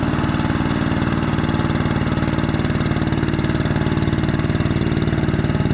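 Single-cylinder diesel engine of a two-wheel walking tractor running steadily with a rapid, even beat.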